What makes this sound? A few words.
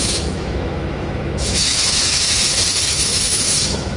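air brake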